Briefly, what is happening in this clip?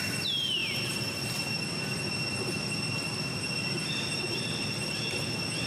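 Macaque squeals.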